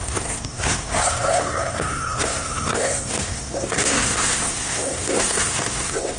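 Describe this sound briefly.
Repeated sharp clicks, snaps and knocks.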